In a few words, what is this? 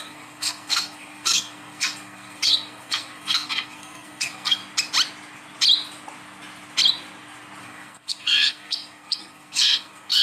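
sunbird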